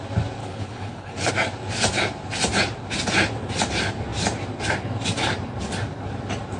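Kitchen knife slicing tomatoes on a wooden cutting board: a short cut-and-tap on the board about every half second, growing fainter near the end.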